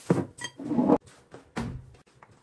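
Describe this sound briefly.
Plastic bags rustling and crinkling as rolled rice noodles are unwrapped by hand, with several sharp knocks and scrapes.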